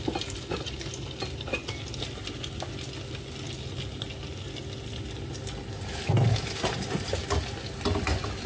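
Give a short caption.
Hot cooking oil sizzling and crackling steadily as breadcrumb-coated bread samosas deep-fry in a pot.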